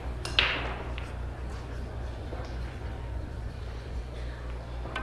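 A pool shot: the cue tip strikes the cue ball and it clicks sharply into an object ball about half a second in. A few fainter ball clicks come near the end, over a steady low hum.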